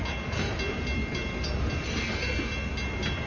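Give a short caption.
Loaded covered grain hopper cars of a freight train rolling past at low speed. The wheels clack over the rail joints under a steady low rumble, with several sharp clanks from the cars.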